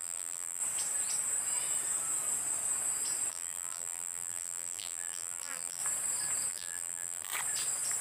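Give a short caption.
Forest insects, crickets or similar, keeping up a steady high-pitched drone.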